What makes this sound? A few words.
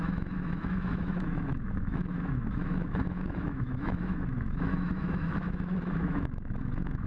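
RC car engine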